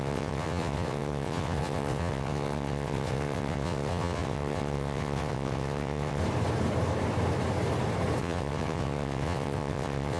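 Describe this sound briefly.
Steady wind rumble buffeting the microphone, a deep continuous noise without any distinct tone.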